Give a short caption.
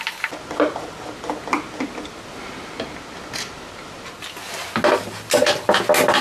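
Scattered light clicks and knocks of hands setting the jig's pivot screw and clamping the workpiece.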